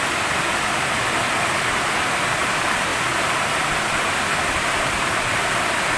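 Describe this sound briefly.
Water pouring over a wide, low step of rock cascades into a pool: a steady, unbroken rush.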